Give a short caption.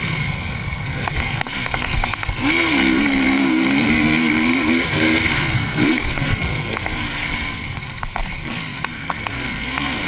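A KTM motocross bike's engine under hard riding, revving up and dropping off again and again as the throttle is opened and closed.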